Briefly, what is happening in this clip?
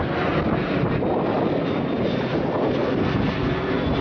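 Jet airliner climbing out low overhead just after take-off, its engines giving a loud, steady noise.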